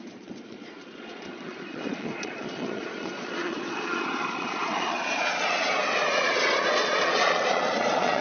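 Jet airplane flying overhead, its noise building steadily to a loud, sweeping whine and rush that rises and falls in pitch as it passes. Near the end the sound changes abruptly to a deeper rumble.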